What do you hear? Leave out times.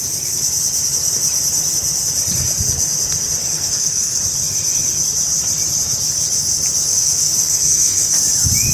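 Steady high-pitched insect chorus buzzing without a break, with a faint low rumble, a few short faint chirps and a couple of low thumps.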